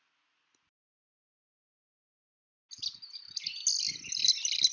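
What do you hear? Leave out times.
Pied kingfisher calling.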